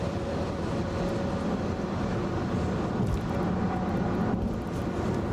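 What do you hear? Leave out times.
Steady tyre and road noise with engine drone inside the cabin of a 2011 VW Tiguan cruising at highway speed.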